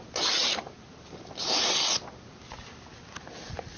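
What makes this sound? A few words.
rubbing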